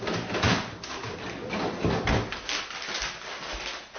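Off-camera handling: a door opening and shutting with a couple of knocks and some rustling while something is fetched.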